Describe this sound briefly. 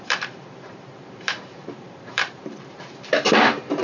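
Hot glue gun being handled.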